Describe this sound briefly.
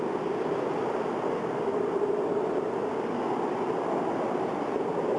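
A steady rushing noise that holds at an even level with no breaks or rhythm.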